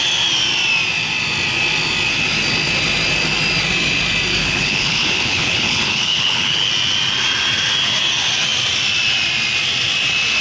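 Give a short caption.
Electric rotary car polisher with a foam pad running against a car bumper with polishing compound, rubbing off paint left there by another car in a light scrape.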